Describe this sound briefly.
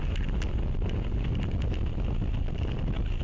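Strong storm wind blasting the microphone, a loud, steady rushing noise heaviest in the low end.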